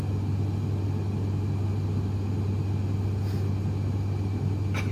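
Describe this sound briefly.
Steady cabin drone of an ATR 72-500 turboprop in flight, heard from a seat beside the engine: a strong, even low hum from the six-bladed propellers over the running of the turboprop engines.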